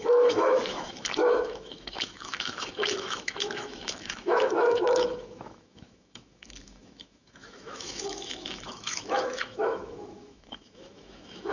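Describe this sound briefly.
Close-miked eating: a man chewing Egyptian hawawshi, baladi bread baked with spiced minced meat.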